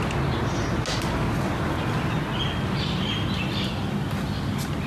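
Low steady room hum with one sharp click about half a second in as a USB charging cable is plugged into a smartphone, and a few faint high chirps around the middle.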